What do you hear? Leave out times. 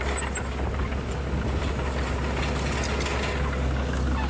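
Heavy diesel earthmoving machinery, bulldozer and dump truck engines, running steadily under load, with a faint repeating high reversing beep heard now and then.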